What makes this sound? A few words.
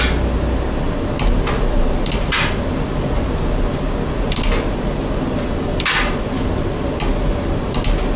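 computer keyboard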